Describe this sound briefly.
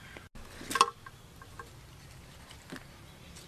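Scattered clicks, knocks and scrapes of a live spiny lobster's shell being handled on a wooden chopping board.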